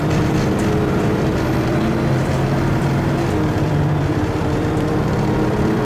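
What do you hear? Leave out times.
Dennis Trident 2 bus engine heard from inside the saloon, pulling hard through its 4-speed ZF automatic gearbox.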